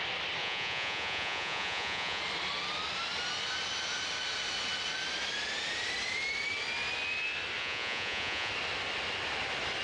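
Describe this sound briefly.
Jet airliner engines at takeoff power, a deep rumble with whining tones slowly falling in pitch.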